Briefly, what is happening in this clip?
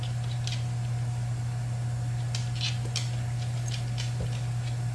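A dog's claws clicking on a hardwood floor in scattered, irregular light ticks, over a steady low hum.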